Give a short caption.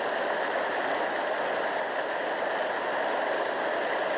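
Steady downpour of rain falling on garden plants and paving, an even hiss that holds without a break.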